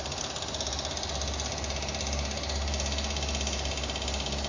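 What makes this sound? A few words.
pump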